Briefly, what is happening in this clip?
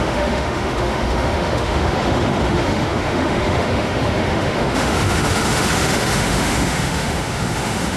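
Sea waves washing in among shoreline rocks: a steady rush of surf that swells and eases as each wave comes in and drains back.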